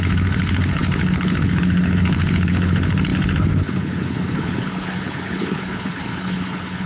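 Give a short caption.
The single-cylinder diesel engine of a two-wheel walking tractor running steadily.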